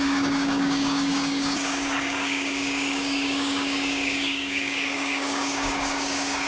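Canister vacuum cleaner running steadily, its motor giving a constant hum over the rush of air through its hose, used as a blower to dry off the wet car.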